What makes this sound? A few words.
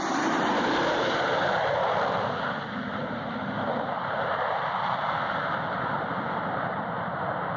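jet aircraft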